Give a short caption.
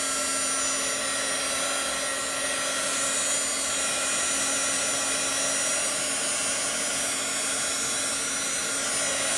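Handheld hot-air dryer running steadily, drying freshly applied chalk paste: a constant blowing rush with a steady low hum under it.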